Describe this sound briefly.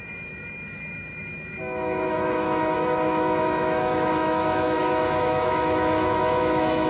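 Union Pacific diesel locomotive's air horn blowing the grade-crossing signal as the train approaches. A long blast ends, and after a short pause come a long blast, a short one and another long one.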